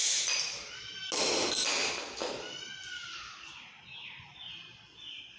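Hard knocks and clatter of small support pieces being set down and pressed against a granite slab's edge strip. There are two loud strokes, one at the start and one a little under one and a half seconds in, with lighter ones around them, then only faint sounds.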